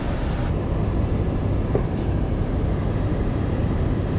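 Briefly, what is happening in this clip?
Ford 7.3-litre gas V8 idling in Park just after a cold start at about −17°, heard from inside the cab as a steady low rumble under the rush of the defroster fan.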